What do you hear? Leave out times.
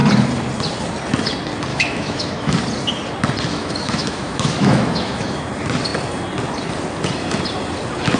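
Basketball bouncing on an outdoor hard court.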